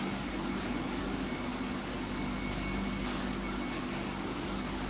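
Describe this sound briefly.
Steady whirring of PCB production-line machinery, with a low hum, a thin steady high whine and scattered light clicks.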